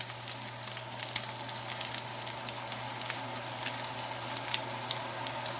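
Sous-vide ribeye sizzling and popping in pan-hot bacon grease as its fat edge is seared, a steady hiss with many small crackles. Under it runs the steady hum of a kitchen exhaust fan.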